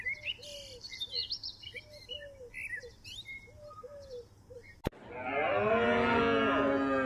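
Bird calls, a low arched note repeated in short groups under higher chirps. After a sharp click about five seconds in, a long, loud animal call takes over, rich in overtones and bending in pitch, falling at its end.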